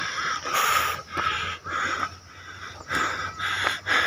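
A person breathing hard close to the microphone: a quick run of short, noisy breaths about two a second, out of breath.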